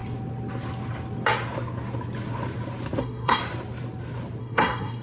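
Wooden spoon stirring wet sliced apples in a stainless steel mixing bowl, with three sharp knocks of the spoon against the bowl, over a steady low hum.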